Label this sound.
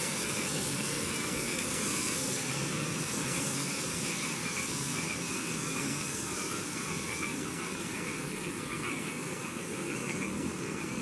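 frog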